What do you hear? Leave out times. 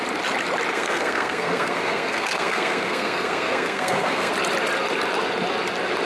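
Small wind-driven waves on a lake lapping at the near shore: a steady wash of water with a few brief, sharper splashes and ticks scattered through it.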